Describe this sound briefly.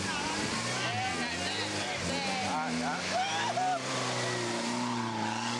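Toyota Meru (Land Cruiser Prado) 4x4 engine working under load as the SUV drives out of a river crossing and climbs a soft sandy bank.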